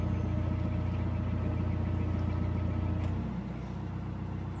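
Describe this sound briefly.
Narrowboat diesel engine running at low, slow-cruising revs. Its note changes in steps several times as the throttle is eased up and down.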